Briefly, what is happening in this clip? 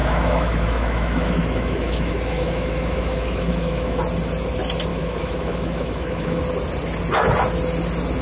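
Sumitomo SH210 hydraulic excavator's diesel engine running steadily as the machine digs and swings a bucket of earth.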